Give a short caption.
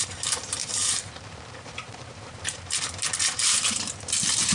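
Close-up handling sounds at a wooden table: scattered knocks and clicks of small things being picked up and set down, and stretches of rustling and rubbing as a wet wipe and its plastic packet are handled and the tabletop is wiped. Faint steady rain runs underneath.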